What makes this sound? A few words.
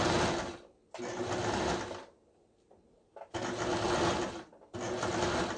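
sewing machine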